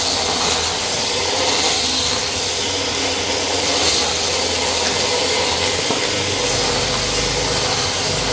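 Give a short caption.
A steady background hiss, strongest in the high range, with no distinct events.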